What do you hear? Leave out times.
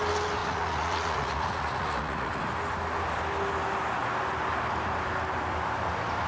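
Comeng electric suburban train running past close by and slowing into the station: a steady rumble of wheels on the rails with a traction-motor whine that falls in pitch as it slows.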